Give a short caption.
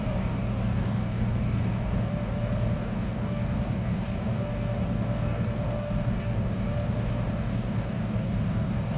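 Chris-Craft Catalina 281's port 305 cubic-inch V8 inboard marine engine idling steadily on a test run.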